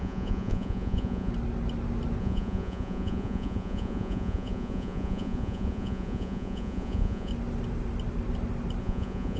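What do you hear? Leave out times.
Steady road noise and engine hum of a car at cruising speed, heard from inside the cabin.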